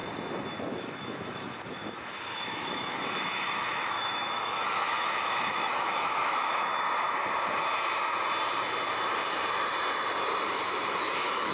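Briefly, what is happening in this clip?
McDonnell Douglas MD-10-10F freighter's three General Electric CF6-6 turbofan engines running, with a steady high whine over broad jet noise.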